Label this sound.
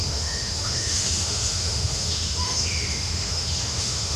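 bird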